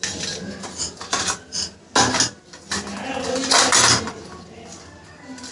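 Small stainless steel plates and a steel spoon clinking and scraping against each other as ghee is spread in the plates. It is a run of sharp metallic clinks, the loudest knocks coming about two and three and a half seconds in.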